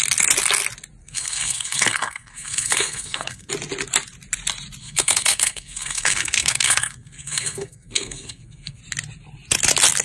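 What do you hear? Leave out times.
Thin, dry soap plates being bent and snapped by hand.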